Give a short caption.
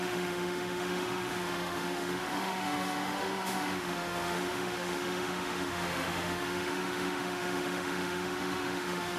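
Hitachi ZX800 excavator's diesel engine running steadily.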